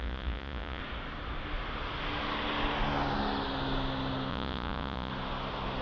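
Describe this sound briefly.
Road traffic on a city street: a continuous rumble of passing vehicles.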